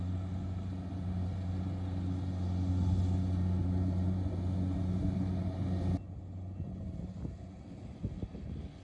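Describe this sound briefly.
Kubota DC70G crawler combine harvester running under load while cutting and threshing rice: a steady diesel engine drone with the rattle of the cutter and threshing machinery.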